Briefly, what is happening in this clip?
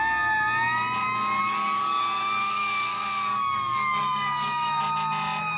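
Several fire truck sirens sounding at once, their overlapping wails rising and falling.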